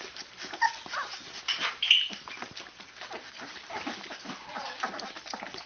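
Two-week-old Labrador retriever puppies nursing, giving brief high squeaks and small whimpers among a patter of short suckling clicks.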